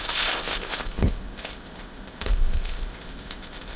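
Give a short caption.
Foil trading-card pack wrappers crinkling and rustling in repeated irregular bursts as they are handled, torn open and crumpled, with a few light clicks among them.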